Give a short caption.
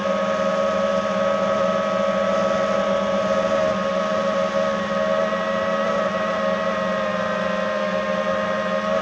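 FPV quadcopter's brushless motors whining steadily in cruise: several steady tones at once.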